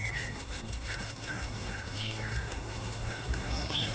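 Small birds chirping and whistling in the background, a string of short calls throughout, over a steady low hum.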